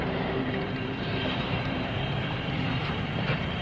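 Steady drone of airliner engines on an airport apron: an even, unbroken hum with a few faint steady tones.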